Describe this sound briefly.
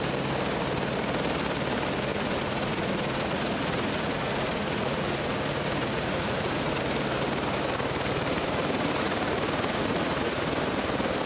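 Eurocopter AS350 helicopter running at ground idle with its rotor turning, a steady high turbine whine over the constant rush and hum of engine and rotor.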